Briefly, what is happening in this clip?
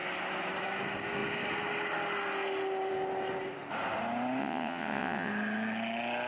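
High-performance sports car engines accelerating and revving as the cars drive past, in several short clips cut together.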